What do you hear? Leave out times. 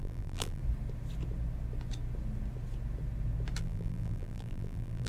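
Topps Chrome Sapphire baseball cards flicked one at a time through a stack held in the hands.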